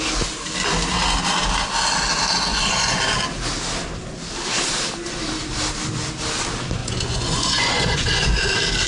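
Hardened dough seal being scraped and rubbed off a clay cooking pot, a dry rasping scrape. It comes in two spells, about half a second in and again around seven seconds in.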